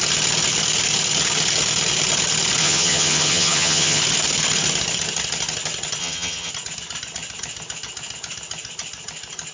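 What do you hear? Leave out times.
Two Stuart S50 single-cylinder model mill engines running fast on compressed air, a steady rapid mechanical beat with loud air hiss.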